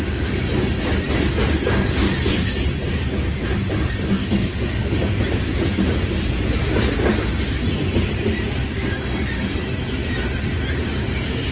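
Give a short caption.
BNSF covered hopper cars of a grain train rolling past close by: a steady rumble of steel wheels on rail.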